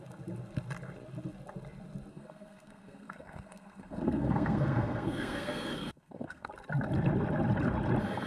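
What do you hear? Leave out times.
Scuba diver breathing through a regulator underwater.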